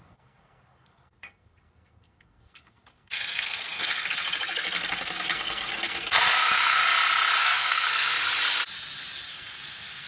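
Electric jigsaw cutting an aluminum trim strip. The saw starts sharply about a third of the way in, runs louder for a couple of seconds near the end as the blade bites, then drops back to a lower level.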